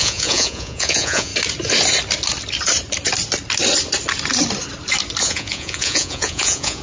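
Cooked snail shells clicking and clattering against steel bowls and against each other as they are picked up, sucked out and dropped, in quick, irregular clicks.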